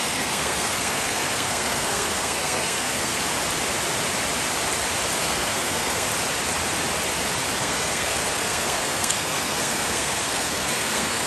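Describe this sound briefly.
Steady rain falling on garden foliage and wet ground, an even hiss with no letup.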